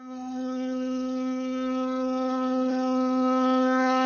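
A conch shell (shankha) blown in one long, steady, unwavering note that grows gradually louder.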